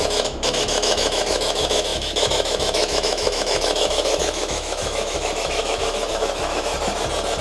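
Steady rasping static with a fast, even pulsing.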